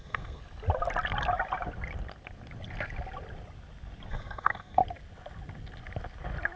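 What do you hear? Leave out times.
Muffled water sound heard through the submerged camera: sloshing and gurgling with scattered small clicks and knocks and a few louder swells.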